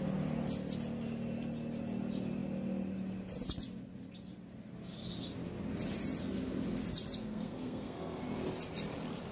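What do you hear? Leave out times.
Male blue-crowned hanging parrot (serindit) calling.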